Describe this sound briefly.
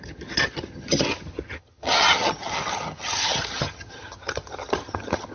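Unboxing a toy in its cardboard box: the box is knocked and handled, tape is slit with a small blade, and cardboard and plastic packaging rustle and scrape. It comes as a string of sharp knocks and scrapes.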